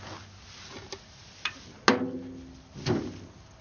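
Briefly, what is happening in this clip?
A Hi-Lift-style farm jack being worked to pull a rust-seized blade pan off a brush hog's gearbox shaft: irregular metallic clacks and clanks of the jack's mechanism and chain under strain.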